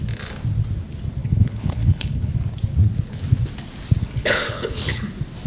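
Room noise in a pause between speakers: a low, uneven rumble of movement with a few soft knocks, and a short cough-like burst about four seconds in.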